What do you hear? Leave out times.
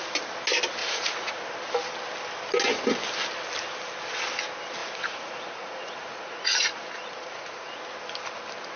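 Metal cookware being handled: a ladle, a cooking pot and its lid clinking and clanking a few times.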